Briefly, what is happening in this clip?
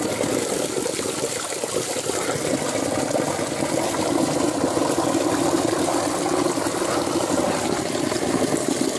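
Shallow snowmelt rivulet running steadily over gravel and stones.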